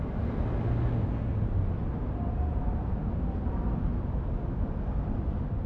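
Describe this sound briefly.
Steady city street ambience.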